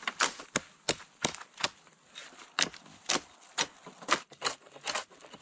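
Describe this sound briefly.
Dry dead branches and twigs cracking, snapping and rustling as they are broken and handled, in many quick snaps throughout.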